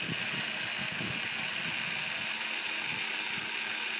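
Lenco electric trim tab actuator running steadily as it drives the trim tab plate on the boat's transom.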